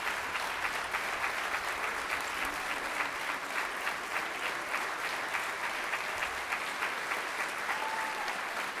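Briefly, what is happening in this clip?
Theatre audience applauding, the many claps falling into a steady rhythm.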